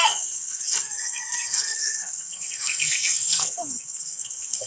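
Insects trilling steadily at a high pitch, with a few brief rustles of fern fronds being brushed and picked.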